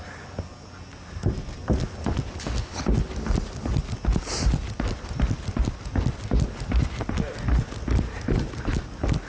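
Sneakered footsteps thudding on a rubber runway in a steady rhythm of about two to three steps a second, starting about one and a half seconds in.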